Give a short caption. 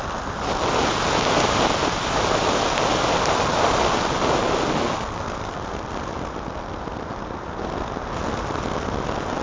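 Wind rushing over the microphone of a spy camera mounted on a Starfire 48-inch EPP flying wing gliding with no motor.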